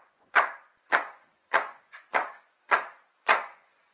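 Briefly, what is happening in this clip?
Hammer blows on old wooden roof planks.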